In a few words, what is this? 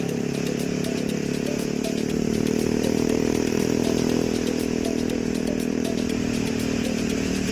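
scooter engine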